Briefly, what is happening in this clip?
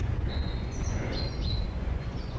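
Small birds chirping in short high runs of notes, over a person's footsteps on a leafy dirt path.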